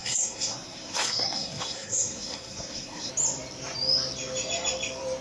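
Small birds chirping: short, high call notes repeated roughly once a second.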